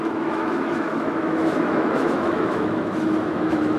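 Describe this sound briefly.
Industrial lockstitch sewing machine motor running with a steady hum, with cloth rustling as the fabric is handled at the machine.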